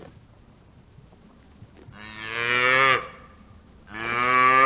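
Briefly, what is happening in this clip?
A cow mooing: five long, low calls with gaps between them.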